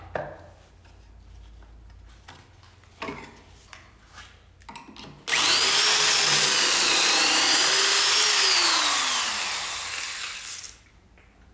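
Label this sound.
drill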